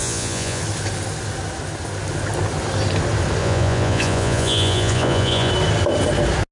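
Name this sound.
curry cooking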